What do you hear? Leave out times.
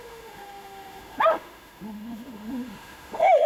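A dog barking.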